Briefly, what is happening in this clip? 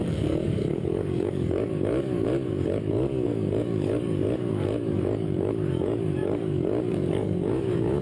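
Honda 300 quad's engine running at the starting gate, the revs wavering up and down as the rider holds and blips the throttle.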